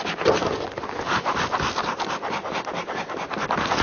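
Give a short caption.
Clear plastic sheet crinkling and crackling as it is peeled back off the wooden top bars of a beehive's frames, a dense run of small crackles.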